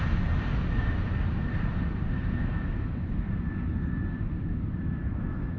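Steady engine and airflow noise of a Flair Airlines jet airliner heard from inside the cabin, deepest in the low range, with a faint steady high whine coming in about a second in; the noise eases slightly toward the end.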